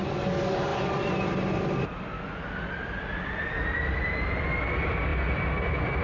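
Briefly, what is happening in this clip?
Embraer regional jets' twin turbofan engines.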